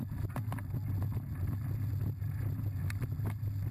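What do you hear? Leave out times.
Heavy wind buffeting on a ride-mounted camera's microphone, a steady low rumble, with frequent clicks and knocks as the ride jolts over a bumpy forest dirt trail.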